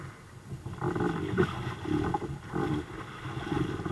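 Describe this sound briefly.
Water lapping and slapping against the twin kayak hulls of a small sailing catamaran under way, with a few sharp knocks.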